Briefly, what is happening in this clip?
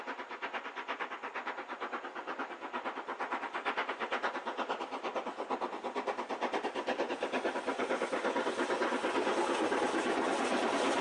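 An LMS Stanier Black 5 two-cylinder 4-6-0 steam locomotive approaching with a train. Its exhaust beats come as a fast, even chuff that grows steadily louder as it nears.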